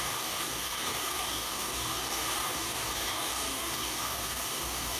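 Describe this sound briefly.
Steady whirring hiss of a road bike's tyres and roller drums spinning on indoor rollers at an easy cool-down cadence, with a faint steady hum running through it.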